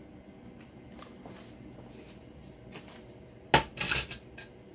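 Kitchen handling sounds: scattered light clicks and clinks, then one sharp knock near the end followed by a brief clatter.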